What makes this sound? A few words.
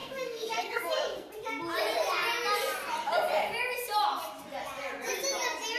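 children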